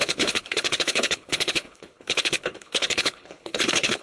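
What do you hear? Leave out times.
RAP4 M60 paintball machine gun firing.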